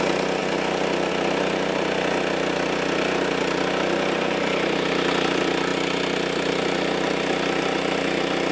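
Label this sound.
sawmill engine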